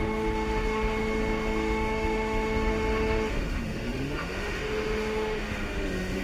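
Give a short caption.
Jet ski engine pulling away and running at speed.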